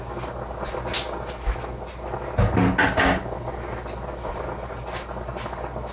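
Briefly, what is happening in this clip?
Knocks of kitchen handling.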